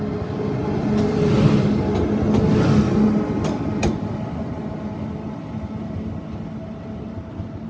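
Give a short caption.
Electric passenger train pulling out and rolling past, its wheels clicking over rail joints in a steady rhythm over a low rumble.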